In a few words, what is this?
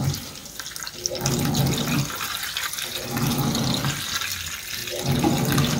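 liquid pouring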